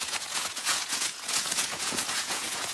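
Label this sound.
footsteps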